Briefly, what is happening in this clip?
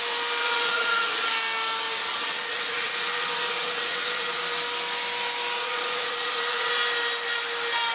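Hand-held electric rotary carving tool running steadily with a high whine while its bit grinds into wood.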